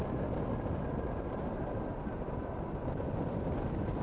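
Motorized hang glider (trike) in flight: the engine and pusher propeller running at a steady cruise under loud, rushing airflow noise, with a faint thin steady whine above it.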